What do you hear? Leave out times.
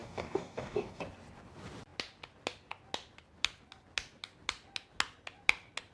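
Tortillas being patted out by hand, the dough slapped flat between the palms.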